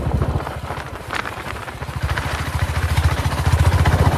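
Royal Enfield Bullet 350's single-cylinder engine running under way with an even beat. It eases off about half a second in and gets louder again from about two and a half seconds, as the throttle opens.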